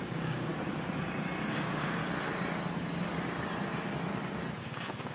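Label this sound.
engine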